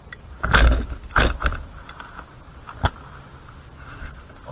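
Handling knocks and rattles on a metal detector with a camera mounted on its shaft: two loud knocks about a second in, then a softer click a little later.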